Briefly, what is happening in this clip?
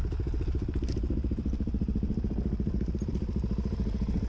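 Suzuki DRZ400's single-cylinder four-stroke engine running at low revs while riding slowly over a stony track.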